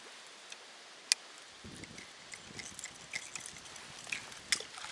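Scattered sharp clicks and ticks, two of them louder (about a second in and near the end), with wind gusting on the microphone from about two seconds in.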